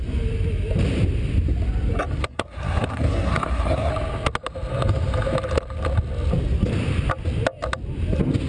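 Stunt scooter wheels rolling over wooden skatepark ramps, a continuous rumble broken by a few sharp knocks.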